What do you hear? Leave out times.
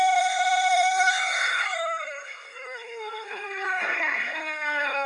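A siren wailing: its tone falls.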